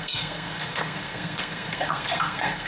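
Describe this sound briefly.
Scattered sharp clinks and knocks of a cockatoo's beak and feet on kitchen pots and utensils as it picks spaghetti out of a pot, over a steady low hum.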